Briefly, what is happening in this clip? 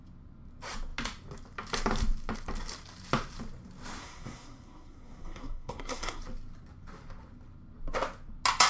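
Foil trading-card packs being torn open and their wrappers crinkled by hand, in irregular clusters of sharp rips and rustles, with quieter handling of cards between.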